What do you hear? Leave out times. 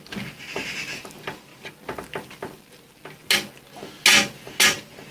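Metal ladle working boiled rice in a large aluminium cooking pot.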